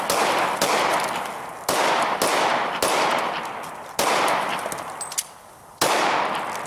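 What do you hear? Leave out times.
A string of about seven pistol shots.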